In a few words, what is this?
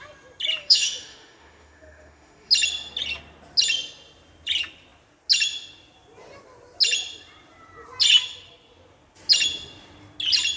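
budgerigar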